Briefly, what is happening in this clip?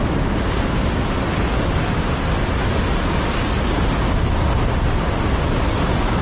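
Ocean surf breaking on a rocky shoreline: a steady wash of waves with a deep rumble, swelling a little now and then.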